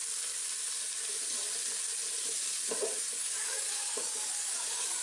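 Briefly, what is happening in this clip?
Oil sizzling steadily as small whole new potatoes, chopped onion and whole spices fry in a pan.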